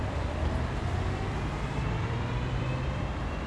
Rotterdam, s Gravendijkwal, Rotterdam, Netherlands - s Gravendijkwal
Recording of the s Gravendijkwal´s tunnel. Cars of different types and sizes. Recorded with zoom H8
Zuid-Holland, Nederland